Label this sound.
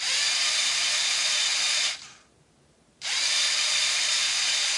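toy motor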